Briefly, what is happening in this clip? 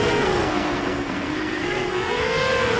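Eachine Tyro 129 FPV quadcopter's brushless motors and propellers whining in flight.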